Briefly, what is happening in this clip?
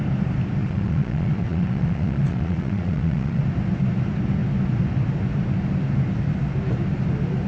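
Airliner's turbofan engines running at low taxi power, heard inside the passenger cabin as a steady, even rumble.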